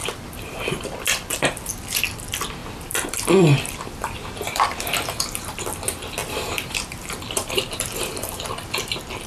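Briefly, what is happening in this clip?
Wet, sloppy chewing and lip-smacking on rotisserie chicken skin dipped in cheese sauce: irregular sharp smacks and clicks.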